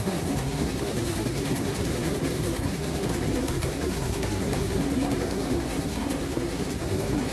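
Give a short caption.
Combine harvester fitted with a corn header, its engine and machinery running steadily and loudly without change.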